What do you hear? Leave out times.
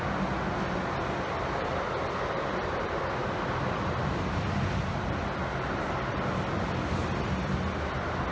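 Freight train of loaded double-deck car-carrier wagons passing close by.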